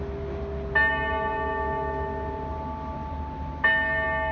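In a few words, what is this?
clock bell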